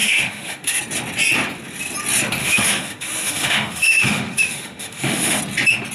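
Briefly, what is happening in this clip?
Caterpillar 320D crawler excavator running and moving on its tracks with a steady rumble.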